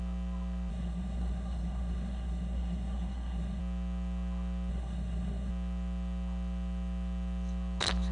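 Loud, steady electrical mains hum, a low buzz with a ladder of overtones, picked up on the recording. A single sharp click near the end.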